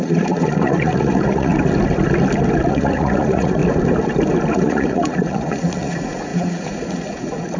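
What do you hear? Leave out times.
Scuba diver breathing through a regulator.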